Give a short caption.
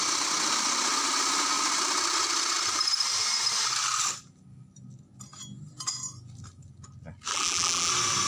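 Kova 20-volt cordless drill boring through thick steel plate.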